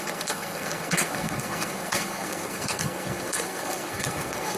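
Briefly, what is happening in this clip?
Ice axes and crampon points striking into a glacier ice wall as a climber works up the face.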